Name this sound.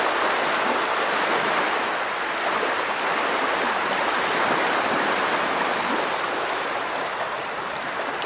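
ocean waves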